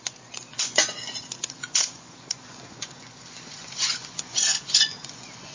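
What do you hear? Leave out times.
Wood fire crackling in a folding steel Firebox stove, with sharp pops and clicks throughout and metal clinks as a pot is set on top.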